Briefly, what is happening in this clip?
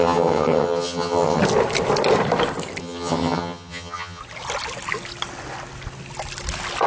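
Irregular crunches and scrapes on beach pebbles around a small rowboat, in separate bursts.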